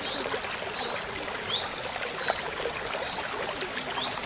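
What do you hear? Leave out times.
Steady rush of a small forest stream flowing over rocks, with small birds calling over it in short high chirps and quick trills again and again.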